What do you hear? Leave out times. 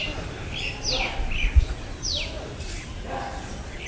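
Birds chirping and chattering.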